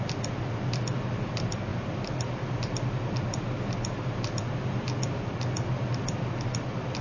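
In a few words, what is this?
ticking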